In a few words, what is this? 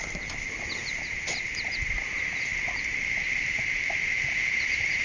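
chicken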